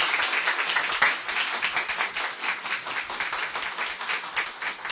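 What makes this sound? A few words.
applause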